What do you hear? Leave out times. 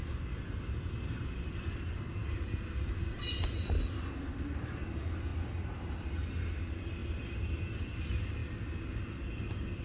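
Double-stack intermodal freight train of container well cars rolling past with a steady rumble of wheels on rail.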